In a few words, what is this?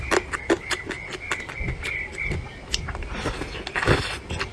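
noodle slurping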